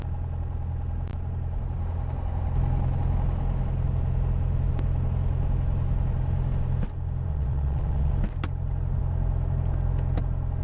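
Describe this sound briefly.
Piper Cherokee's piston engine starting and running, heard in the cockpit.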